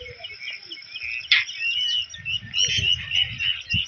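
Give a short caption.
Birds chirping and calling over a steady high-pitched chorus.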